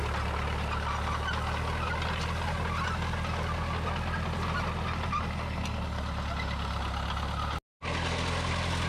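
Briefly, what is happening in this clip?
1937 Allis-Chalmers Model M crawler's 4.9-litre four-cylinder petrol/TVO engine running steadily under load while pulling a trailed plough.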